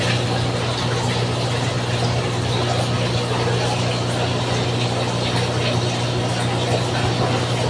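Aquarium pump running with a steady low hum, with water bubbling and trickling in the tank.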